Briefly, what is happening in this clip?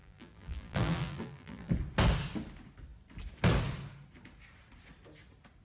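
Roundhouse kicks slamming into a handheld kick shield, left and right legs in turn.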